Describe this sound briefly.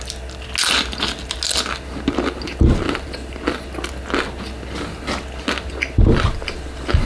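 Close-miked chewing and crunching of tortilla chips and a burrito, with a steady run of small crunches and a few sharper, louder ones.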